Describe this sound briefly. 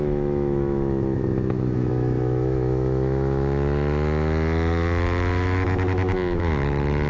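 Yamaha MT-15's single-cylinder engine running through an Akrapovic full-system exhaust with the dB killer removed, heard while riding.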